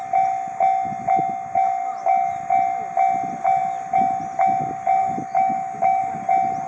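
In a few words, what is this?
crossing bell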